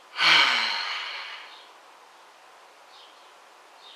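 A man's loud sigh about half a second in, his voice falling in pitch as the breath trails off over about a second and a half.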